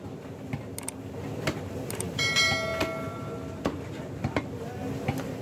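Butcher's cleaver chopping through beef onto a wooden stump block: a run of sharp knocks at irregular intervals. About two seconds in, something metallic rings briefly for about half a second.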